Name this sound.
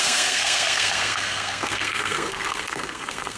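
batter pouring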